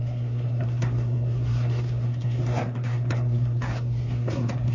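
A steady low hum with scattered light clicks and rustles of hands fitting parts around a vending machine's condenser coil.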